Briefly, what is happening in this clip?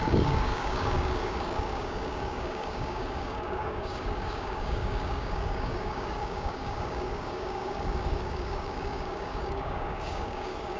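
Wind noise on the microphone of a moving bicycle, with tyres rolling on asphalt and a steady faint hum.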